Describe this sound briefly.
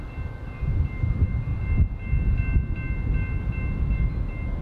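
Metra diesel commuter train approaching and passing a station.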